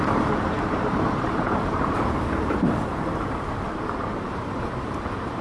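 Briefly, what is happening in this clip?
Steady outdoor street ambience: a low rumbling hiss of traffic and passers-by.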